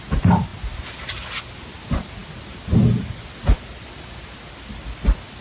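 Several dull, low whooshes of a flat acrylic lightsaber blade (darkblade) swung flat-side first, the broad face catching the air, which costs the swing speed and control. The loudest whoosh is about half a second in.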